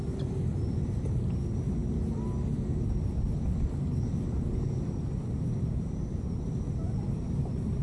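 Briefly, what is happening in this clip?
Steady low rumble, like a distant motor, under insects chirping in a fast pulsing rhythm with a high, broken buzzing trill.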